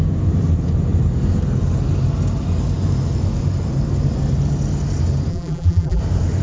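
2014 Ford Mustang's engine running close by at steady low revs, a deep even drone with no revving.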